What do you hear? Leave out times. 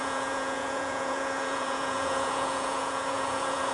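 Handheld electric heat gun blowing hot air without a break: a steady rush of air over a constant motor hum.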